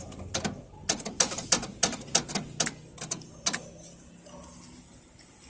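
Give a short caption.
Coin-return button of a Logitel coin payphone pressed over and over.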